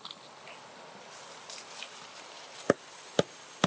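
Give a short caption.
Hand hoe chopping into loose, dry soil.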